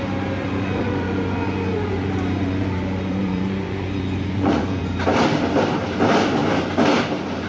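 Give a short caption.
Rotary piling rig's diesel engine running steadily, with a tone that falls away and later rises again.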